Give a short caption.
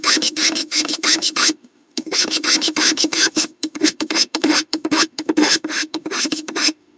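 Hand planes shaving the edges of a walnut handguard blank held in a vise.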